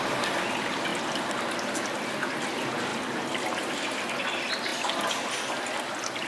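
Steady rain falling, with water trickling on wet stone steps; an even, unbroken rush that starts abruptly.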